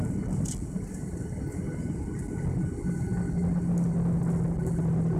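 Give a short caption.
Boeing 737-800 landing rollout heard from the cabin: a loud, steady rumble from the CFM56 engines in reverse thrust and the wheels on the runway.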